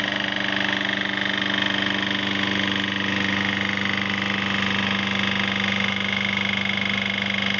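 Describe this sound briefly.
Snapper S22675 push mower's 6.75 Briggs & Stratton engine running steadily, with the knocking noise that the owner takes as the sign of a terminally worn engine, run low on oil with its cylinder walls probably burned.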